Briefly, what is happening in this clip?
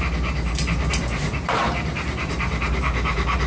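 Golden retriever panting steadily over a constant low hum.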